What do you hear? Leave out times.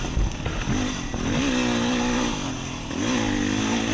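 Yamaha WR250R's single-cylinder four-stroke engine revving up and falling back over and over as the bike is ridden over rough dirt trail.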